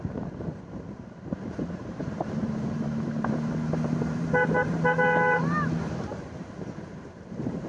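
Vehicle horn honking twice in quick succession about halfway through, over the rumble and wind noise of an open vehicle driving; a steady low hum runs beneath for a few seconds around the honks.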